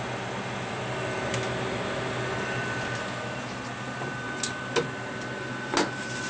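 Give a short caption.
A small electric motor running with a steady hum and a thin high whine.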